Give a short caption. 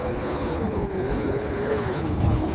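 Road traffic heard from a moving open three-wheeler: engine hum and road rumble, with a humming pitch that rises and falls.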